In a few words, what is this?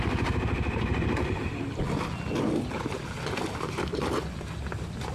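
motor scooter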